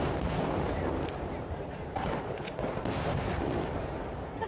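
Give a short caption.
Aerial firework shells bursting in rapid, overlapping succession.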